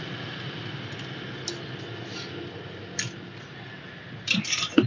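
Steady faint hiss with a few isolated clicks, then a quick run of clicks and knocks about four and a half seconds in.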